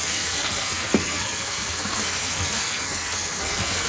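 Beef, zucchini, green pepper and mushrooms sizzling steadily in hot oil in a frying pan as a wooden spatula stirs them, with a single sharp knock about a second in.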